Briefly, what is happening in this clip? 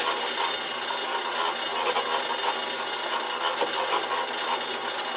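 Kushlan electric cement mixer converted to a compost sifter, running steadily: the motor hums as it turns a wire-mesh screen drum, and compost tumbles and rattles inside the drum.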